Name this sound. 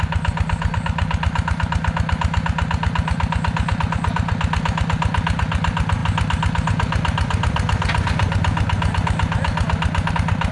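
tractor engine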